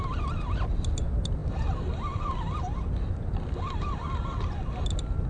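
Spinning reel being cranked in stretches while a hooked fish is played, its gears giving a wavering whine that stops and starts. A steady low rumble runs underneath.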